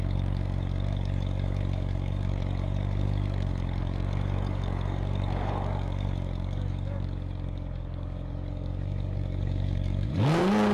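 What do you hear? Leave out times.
Ferrari 458 Italia's flat-plane V8 with a Kline Innovation aftermarket exhaust idling steadily.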